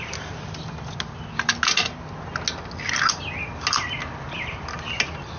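Scattered metal clicks and clinks of a long socket extension and spark plug socket as a new spark plug is fitted into a Volkswagen Eos's 2.0-litre turbo engine, with a quick cluster about two seconds in and a single sharp click near four seconds.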